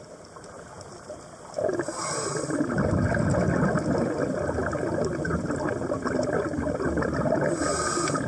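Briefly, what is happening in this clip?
Scuba diver breathing through a regulator underwater: three long bubbling rushes of exhaled air with quieter pauses between, and brief hisses of the regulator.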